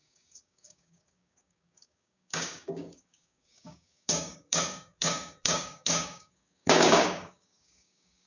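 A mallet tapping the alternator stator of a Triumph Trident T160 engine on its studs, to shift it and even out the air gap around the rotor. There are a couple of blows, then five quick taps about two a second with a light metallic ring, then one longer, louder knock.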